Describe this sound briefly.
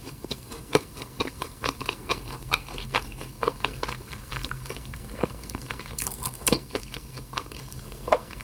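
Close-miked chewing of a soft donut, with many small wet mouth clicks and smacks and a few sharper ones. A faint steady low hum runs underneath.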